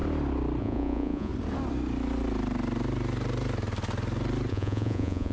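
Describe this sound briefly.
Dual-sport motorcycle engine running at low trail speed, its pitch rising and falling with the throttle.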